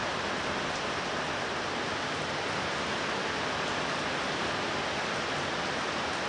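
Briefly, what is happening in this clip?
Heavy rain pouring down steadily in an even, unbroken rush, with no thunder.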